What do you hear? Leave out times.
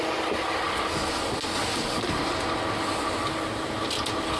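Diesel engine of a DAF XF 460 tractor unit, a PACCAR MX-13 straight-six, idling steadily. Scattered clicks and knocks sound over it.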